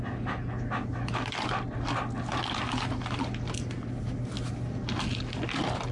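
German Shepherd panting and sniffing right at the microphone, a run of irregular short noisy breaths.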